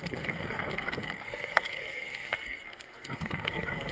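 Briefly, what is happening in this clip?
Scuba diver's regulator breathing underwater.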